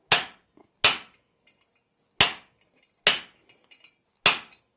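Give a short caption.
Hand hammer striking the top of a guillotine tool on the anvil, six sharp metallic blows at an uneven pace, each with a short ring. The tool is fitted with a flat die to flatten and clean up the hot steel.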